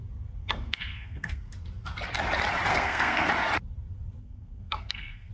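Sharp clicks of snooker balls, cue tip on ball and then ball on ball, just under a second in, with another click near the end. Between them comes a louder rushing hiss, under two seconds long, that cuts off abruptly.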